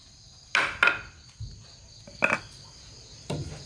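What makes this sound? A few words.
hammer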